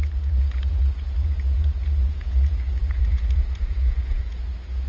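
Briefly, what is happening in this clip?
Low, gusting rumble of wind buffeting a GoPro's microphone, with faint scattered ticks of falling snow hitting the camera.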